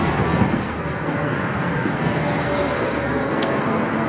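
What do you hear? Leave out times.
Freight train cars rolling past on a curve: a steady rumble of steel wheels on the rails, with a few faint high squeals.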